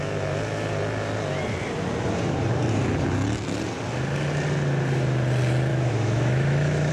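Racing lawn mower's engine heard close up from a camera mounted on the mower, its pitch wavering and then settling higher and steadier under throttle about halfway through. It cuts off abruptly near the end.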